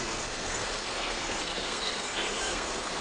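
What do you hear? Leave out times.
Tropical forest ambience: many small birds chirping in short up-and-down notes over a steady hiss.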